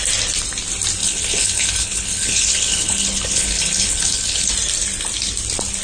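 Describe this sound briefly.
Hot oil with curry leaves sizzling in a tempering pan, the sizzle slowly dying down as the oil cools with the stove switched off.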